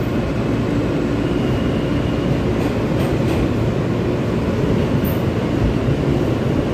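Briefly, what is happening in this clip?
An R160 subway car running through a tunnel, heard from inside the car: steady rumble of wheels on track with a low, even motor hum.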